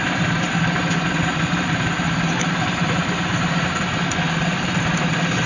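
Steady low mechanical hum, like a motor or engine running, with a few faint light ticks over it.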